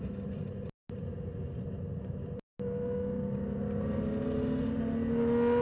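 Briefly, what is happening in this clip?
Supercharged BMW E46 M3's S54 straight-six running hard on track, its pitch climbing and dropping again and again through acceleration, gear changes and lifts.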